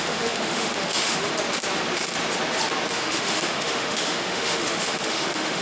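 A metal spoon scraping and pressing green pea purée through a fine wire-mesh sieve, a string of short scratchy scrapes over a steady background hiss.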